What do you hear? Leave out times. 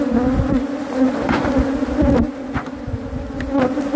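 Western honeybees (Apis mellifera) buzzing in a dense, steady hum around an opened hive.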